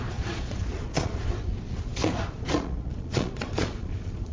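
Utility knife cutting into a wearable bass backpack's fabric shell and foam padding, heard as a handful of sharp, separate snips and clicks about half a second to a second apart.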